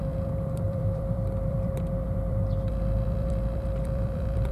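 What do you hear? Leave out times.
A steady, low mechanical hum with one constant mid-pitched tone, like a motor or engine running, with a few faint scattered ticks.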